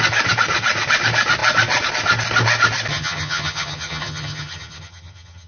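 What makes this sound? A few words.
hacksaw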